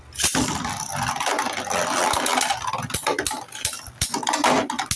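Two spinning-top Beyblades, one of them 3D-printed, are launched into a hard plastic stadium about half a second in. They spin and grind across the plastic floor with a steady scraping rattle and repeated sharp clacks as they collide. The loudest clash comes near the end, and then the noise stops suddenly.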